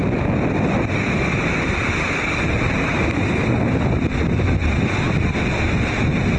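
Steady roar of churning whitewater and falling spray around an open boat beneath a waterfall, with wind buffeting the microphone.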